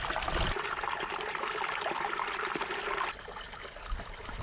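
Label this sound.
stream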